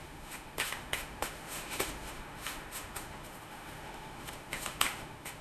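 A tarot deck being shuffled and handled by hand: irregular light clicks and flicks of the cards.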